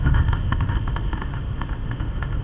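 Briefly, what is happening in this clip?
Car driving on a wet road, heard from inside the cabin: a steady low rumble of engine and tyres.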